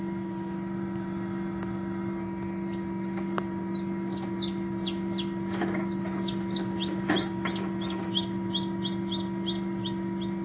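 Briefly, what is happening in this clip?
Chick peeping: runs of short, high cheeps in quick succession, in two spells.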